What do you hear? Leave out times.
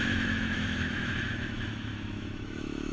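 YX pit bike's small four-stroke engine being ridden, its pitch climbing and falling again and again with the throttle.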